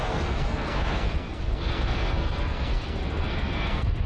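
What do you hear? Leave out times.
Boeing 727-200 jet airliner on landing approach, its three Pratt & Whitney JT8D engines running with a high steady whine.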